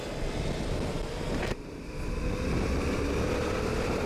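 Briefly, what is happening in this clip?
Motorcycle engine heard from the rider's seat, cruising at a steady engine speed.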